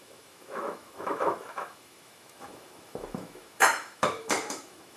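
Hand ratchet clicking in short strokes as the plastic front fender's last screws are backed out, then a few sharp clacks of the loosened fender and parts being handled near the end.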